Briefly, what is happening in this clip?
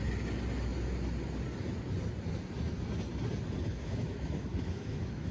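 Diesel-hauled passenger train passing close by.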